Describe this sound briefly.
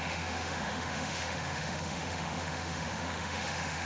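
Steady drone of an NH90 helicopter's twin turboshaft engines running close by.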